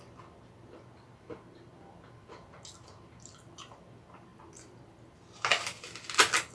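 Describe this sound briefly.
Teeth biting into a whole crisp green Aori apple.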